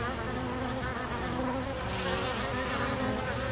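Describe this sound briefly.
Carniolan honey bees buzzing as they fly in and out of the hive entrance, several overlapping wingbeat hums wavering in pitch and swelling as individual bees pass close.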